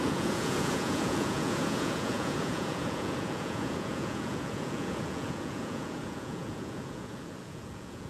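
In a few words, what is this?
ocean waves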